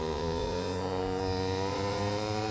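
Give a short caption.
Simson S51 moped's single-cylinder two-stroke engine pulling hard under way.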